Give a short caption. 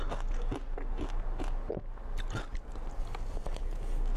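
Mouthfuls of shaved ice crunched and chewed close to the microphone, a dense run of irregular icy cracks and crunches throughout. A metal spoon scrapes and clinks against the glass bowl between bites.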